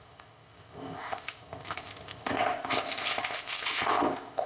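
Clear plastic packaging bags crinkling and crackling as bagged cables and a car charger are handled and lifted out of a box. Quiet at first, then crinkling in bursts from about halfway through.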